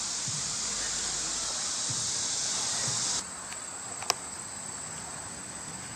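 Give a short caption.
A steady, high-pitched chorus of insects.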